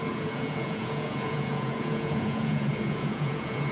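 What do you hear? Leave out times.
Bukit Panjang LRT train, a rubber-tyred automated people mover, humming at the platform with a steady electric whine over general rumble.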